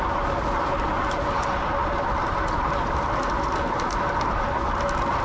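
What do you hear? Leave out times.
Steady road and wind noise from riding a fixed-gear bicycle, with a constant hum underneath and a few sharp ticks.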